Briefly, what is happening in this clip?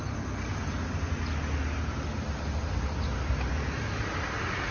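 Street traffic rumbling.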